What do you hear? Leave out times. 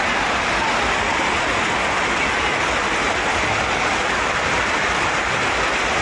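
Water of Dunn's River Falls pouring over the rock steps close by, a steady loud rush of white water.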